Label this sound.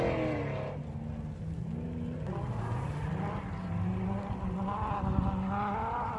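race car engine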